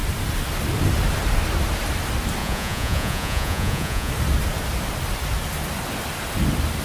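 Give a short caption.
Heavy rain falling steadily, with low rolling thunder underneath.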